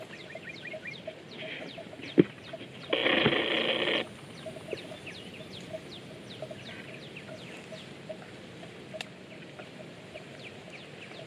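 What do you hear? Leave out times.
Open-field ambience.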